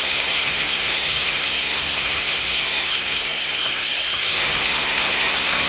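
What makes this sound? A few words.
electric motor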